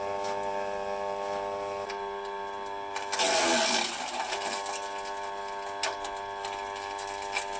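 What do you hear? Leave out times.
Forest Master FM4DDE electric wood chipper's 2800-watt motor running with a steady whine. Several stretches of crunching come over it as leafy branches are chipped by the drum.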